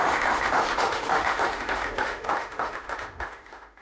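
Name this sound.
applause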